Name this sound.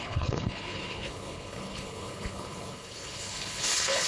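pan lid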